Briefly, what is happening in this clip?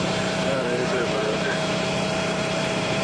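Steady drone inside the passenger cabin of a Greyhound coach bus: engine and ride noise with an unchanging low hum and a higher held tone. Faint voices talk in the background.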